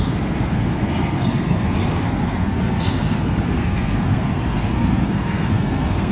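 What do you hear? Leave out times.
Songbirds chirping in many short, high calls over a steady low background rumble.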